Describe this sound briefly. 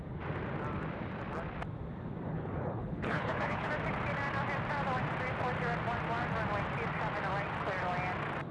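Air traffic control radio voices, muffled and unintelligible, over a steady low hum.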